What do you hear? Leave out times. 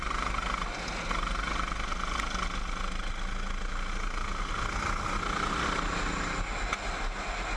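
Go-kart engine running at speed, heard from onboard the kart, with a steady low rumble underneath.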